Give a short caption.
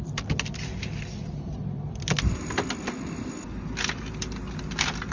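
Scattered clinks, knocks and rattles of a metal tray holding crushed ice as live eels are handled and lifted out of it.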